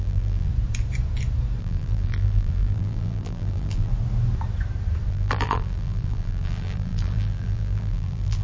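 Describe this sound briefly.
Scattered light clicks and knocks as a plastic motorcycle handlebar switch housing is fitted around the bar and its screws driven in with a screwdriver.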